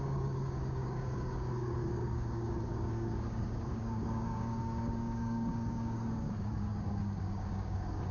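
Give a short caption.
Motorcycle engine running under way, with wind rushing past the microphone. The engine note sags slowly.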